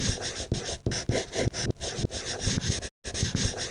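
A quick, uneven series of short knocks, about four or five a second, with a brief break about two and a half seconds in.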